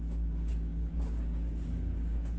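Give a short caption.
Steady low hum of a window-type room air conditioner, with faint scattered clicks.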